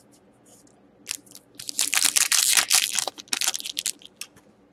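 A foil trading-card pack wrapper being torn open and crinkled, in a dense burst lasting about a second and a half starting about two seconds in. A few small crackles follow as the cards are pulled out.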